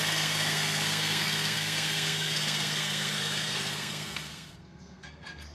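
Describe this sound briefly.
Massey Ferguson 260 Turbo tractor's diesel engine running steadily.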